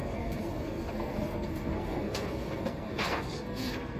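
Copenhagen Metro driverless train running through a tunnel, heard from inside: a steady low rumble of wheels on rail, with a few sharp clicks, the loudest about three seconds in.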